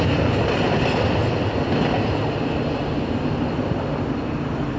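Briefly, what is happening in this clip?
Double-stack intermodal freight cars rolling past.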